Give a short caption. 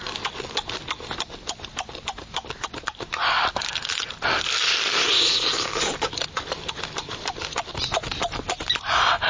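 Close eating sounds of a man feeding on a cooked crab by mouth: wet sucking and slurping at the roe inside the shell, with quick clicking smacks and crunches.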